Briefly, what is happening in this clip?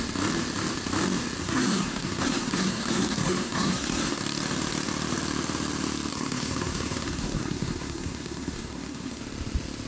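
Model airplane's Super Magnum XL four-stroke glow engine running.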